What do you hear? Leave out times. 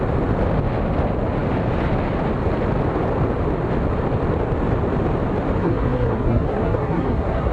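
Steady wind rush on the microphone of a KTM Duke 250 motorcycle being ridden at road speed, with the bike's single-cylinder engine and tyre noise running underneath.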